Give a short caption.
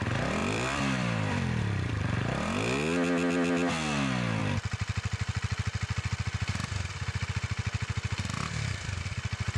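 Honda CBR250R's single-cylinder engine under hard acceleration, its pitch climbing and dropping a few times.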